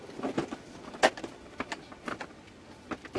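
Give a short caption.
Irregular clicks, taps and small snaps of hard plastic as a Volvo XC60 headlight's housing and lens edge are pried at with a flat tool.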